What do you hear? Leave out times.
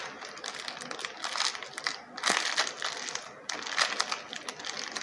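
Plastic and foil candy wrappers crinkling as they are handled and turned over: chocolate cone wrappers, a wafer stick and a wafer bar. The crackles come in irregular bunches.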